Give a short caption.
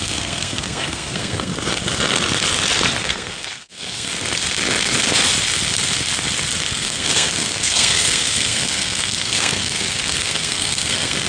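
Bratwursts sizzling on a wire grill over campfire coals, with small crackles from the fire.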